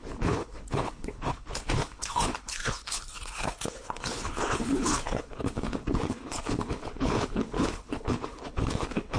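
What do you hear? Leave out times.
Blue-coloured ice cubes being bitten and chewed: a dense, continuous run of sharp cracks and crunches as the ice snaps between the teeth.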